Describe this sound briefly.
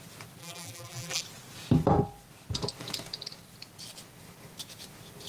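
Pocket knives being handled.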